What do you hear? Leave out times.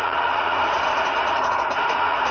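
CB radio receiver tuned to about 27.18 MHz in the 11-metre band, putting out steady static hiss, with faint, unintelligible voice fragments now and then coming through the noise.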